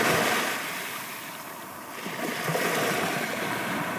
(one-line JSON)
{"title": "Sea, pebble beach, White Sea, Russia - Sea, pebble beach.", "date": "2014-06-10 13:40:00", "description": "Sea, pebble beach.\nШум моря, пляж мелкая галька.", "latitude": "65.13", "longitude": "40.03", "altitude": "15", "timezone": "Europe/Moscow"}